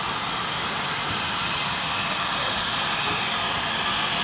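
Steam locomotive hauling coaches as it comes closer: a steady rumbling hiss that grows slowly louder.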